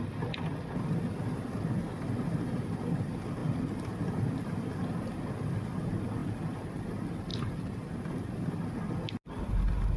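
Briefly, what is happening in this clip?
Heavy rain pouring steadily over open scrubland.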